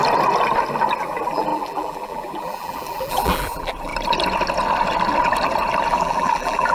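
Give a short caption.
Scuba divers' regulator exhaust bubbles gurgling and rushing, heard underwater as a steady muffled bubbling.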